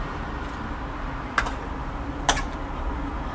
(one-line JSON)
{"title": "Soviet monument in Tallinn, clapping action", "date": "2010-05-20 14:49:00", "description": "recording from the Sonic Surveys of Tallinn workshop, May 2010", "latitude": "59.46", "longitude": "24.81", "altitude": "13", "timezone": "Europe/Tallinn"}